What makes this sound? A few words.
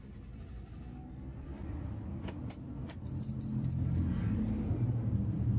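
car engine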